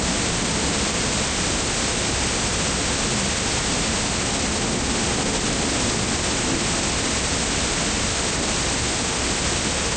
211005 PanormosBeach RoomtoneMorning F
Room sound of a hotel room on a quiet morning at Panormos Beach on the Greek island of Mykonos. The refrigerator and water system can be heard, as well as occasional activity of people outside as well as the seashore in the background.
These are the FRONT channels of a 4ch surround recording.
Recording conducted with a Zoom H2n.